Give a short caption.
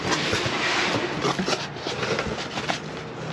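Cardboard box flaps being handled and pulled open.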